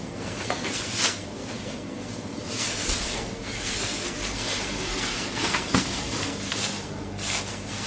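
Thin plastic produce bags rustling as apples and shopping are bagged and put into a wire basket, in several short bursts with a couple of sharp clicks, over a steady low hum.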